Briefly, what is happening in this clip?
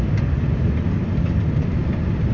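Lorry on the move: a steady low rumble of diesel engine and tyre noise, with a few brief sharp clicks or knocks scattered at irregular moments.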